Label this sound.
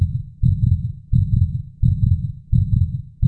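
typewriter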